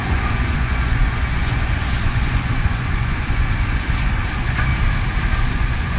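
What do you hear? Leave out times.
Motor vehicle running steadily, a continuous low rumble.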